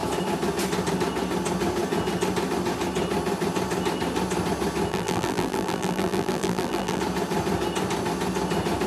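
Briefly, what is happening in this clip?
CNY E900 computerized embroidery machine stitching a design: the needle runs at a rapid, steady rate over the hum of its motor, keeping an even level throughout.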